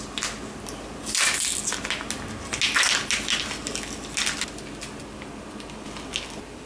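Thin plastic wrapper of a small mozzarella ball crinkling and crackling as fingers struggle to tear it open, in uneven bursts for about four and a half seconds. After that only a faint click.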